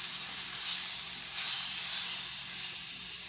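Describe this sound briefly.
Lamb tenderloins sizzling steadily in curry-seasoned oil in a stainless steel frying pan, with a fork clicking against the pan now and then as the meat is turned.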